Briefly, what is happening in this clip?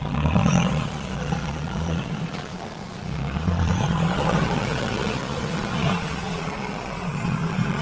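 Toy 1:12 4x4 RC crawler's electric drive motor and gearbox whining, its pitch rising and falling again and again as the throttle is worked.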